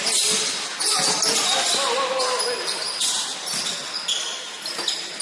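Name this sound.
basketball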